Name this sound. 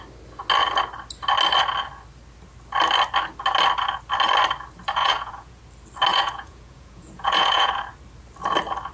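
magnets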